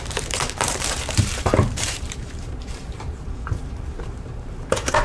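Crinkling and tearing of trading-card packaging as a box and packs of football cards are opened and handled by hand. A dense run of sharp crackles comes first, then quieter handling, then a few more crackles near the end.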